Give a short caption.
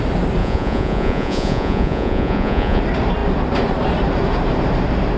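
Vintage R1-9 subway train rumbling into an underground station and slowing along the platform, its wheels clattering on the rails.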